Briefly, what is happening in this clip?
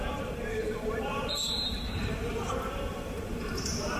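Echoing gymnasium ambience of background voices and crowd chatter.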